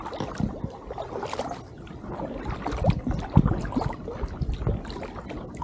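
Double-bladed paddle strokes of an inflatable kayak dipping and splashing in river water, with irregular drips and small splashes over a low wind rumble on the microphone.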